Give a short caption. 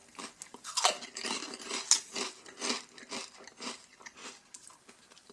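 Someone chewing Lorenz Crunchips paprika potato crisps: a run of irregular dry crunches.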